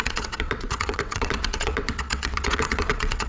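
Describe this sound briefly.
Continuous fast typing on a custom 65% keyboard with retooled, unlubed Outemu Sky switches, a brushed brass plate in a stacked acrylic case and XDA PBT keycaps.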